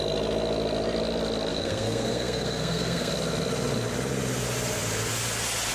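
Off-road SUV engines running under load through a muddy stream, the pitch rising and falling with the throttle. A Chevrolet Niva ploughs through the water and passes close by near the end, its wheels throwing up a rush of splashing water.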